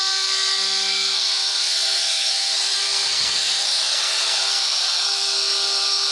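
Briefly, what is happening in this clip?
Handheld electric plunge router running at speed while cutting wood, a steady high whine.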